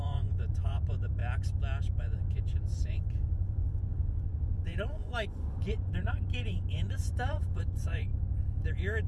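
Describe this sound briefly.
Steady low rumble of road and engine noise inside a moving car's cabin, with a man talking over it.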